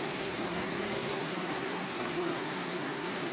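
Steady mechanical hum and hiss, with one constant mid-low tone running through it.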